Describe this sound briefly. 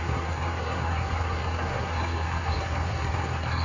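Dodge Ram 2500 pickup's diesel engine running steadily as the truck rolls slowly forward at low speed, with a deep, even hum.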